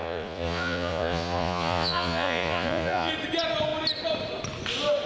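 Basketball being dribbled on an indoor court, its bounces echoing in a large gym, under players' and spectators' voices.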